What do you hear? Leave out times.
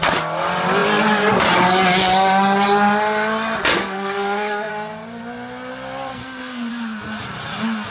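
Rally car engines revving hard and changing up through the gears as the cars pass, with quick rises and falls in revs between the runs.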